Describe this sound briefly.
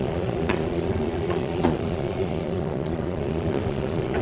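Motor-driven pottery trimming wheel running steadily, a constant hum over a dense mechanical rumble, with occasional sharp clicks and knocks.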